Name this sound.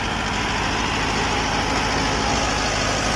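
tractor engine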